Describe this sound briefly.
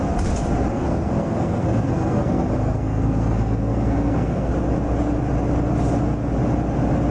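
Interior sound of a Matsuura Railway MR-600 diesel railcar moving slowly. The diesel engine runs under the floor and the wheels roll on the rails.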